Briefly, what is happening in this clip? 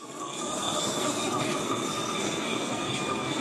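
OO-gauge model goods train running on the track: a steady rumble and rattle of wagons on the rails.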